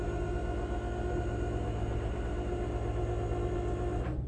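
Flatbed tow truck's engine and winch hydraulics running with a steady hum and whine; the sound drops away sharply near the end.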